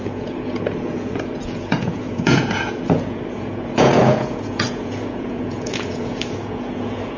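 Glass dome cover lifted off a glass plate and set down, with a series of sharp glass and cutlery clinks and knocks. The loudest are one clink about one and a half seconds in that rings briefly and a cluster about three and a half seconds in, with lighter taps of a fork on the plate near the end. A faint steady hum runs underneath.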